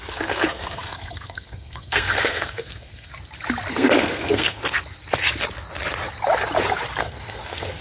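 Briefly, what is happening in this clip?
Water sloshing and splashing as a person wades through a shallow river pool, with irregular wet slaps and knocks on a stone slab as a wet cast net is handled on the rock. A faint steady high whine sits underneath.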